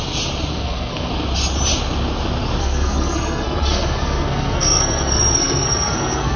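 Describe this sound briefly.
Engine of a New Way Mammoth front-loading garbage truck running steadily as the truck pulls in and stops.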